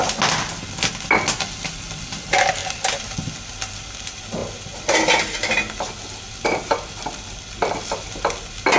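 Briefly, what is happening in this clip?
A spatula stirring food in a frying pan, with irregular scrapes and knocks against the pan over a low sizzle.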